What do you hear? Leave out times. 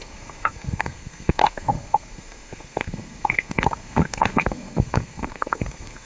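Seawater sloshing and gurgling around an action camera at the surface.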